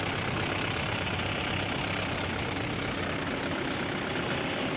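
Mahindra Yuvo tractor's diesel engine idling steadily, heard close up.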